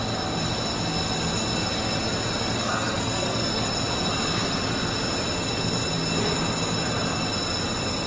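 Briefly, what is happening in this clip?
Loud, steady machinery noise with several high steady whining tones over it, with no rhythm or change.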